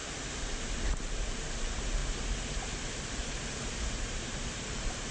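Mountain stream rushing over rocks in a small cascade: a steady, loud roar of water.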